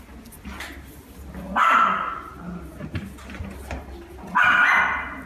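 A dog barks twice, two short loud barks about three seconds apart, each trailing off briefly.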